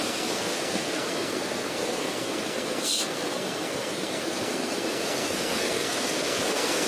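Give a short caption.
Baspa mountain river rushing, a steady loud noise of flowing water.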